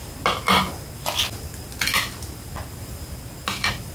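A few faint taps as fried sabudana vadas are set down one by one on a plate, the second tap the loudest, in an otherwise quiet room.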